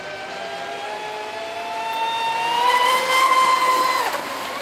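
Electric motor of a radio-controlled speedboat whining at speed, its pitch climbing steadily as it accelerates and growing loudest about three seconds in, then cutting off abruptly a little after four seconds as the throttle is released.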